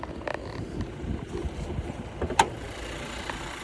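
Car hood being opened: a few small clicks, then a sharp latch click about two and a half seconds in, over a low steady rumble.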